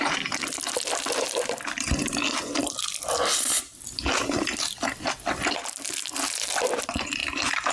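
Close-miked chewing of a mouthful of fried rice: a dense run of small wet clicks, smacks and crunches. A fresh spoonful goes into the mouth about halfway through.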